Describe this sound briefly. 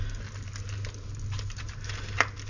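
Chunks of raw potato dropped by hand one at a time into a pot of simmering chicken broth, each landing with a short splash or knock against the pot.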